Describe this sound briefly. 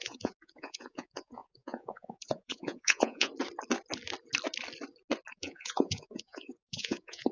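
Close-up chewing of a mouthful of dal, rice and crispy fried potato shreds: wet mouth sounds with irregular crisp crunches and clicks.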